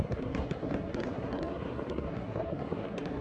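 Fireworks going off in a dense, continuous barrage: many sharp pops and bangs in quick succession over a steady low rumble.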